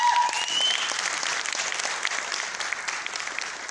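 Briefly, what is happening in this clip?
An audience in a hall applauding.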